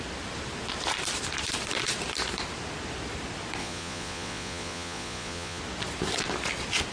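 Clear plastic package of fishing beads crinkling as it is handled, in two bursts of crackles: one about a second in and one near the end, with a single tick between.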